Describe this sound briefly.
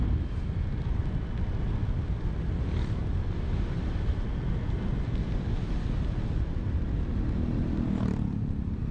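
Motorcycle ridden at road speed on a wet road: steady wind rush over the microphone, with the engine and tyre hiss beneath and a few sharp ticks along the way.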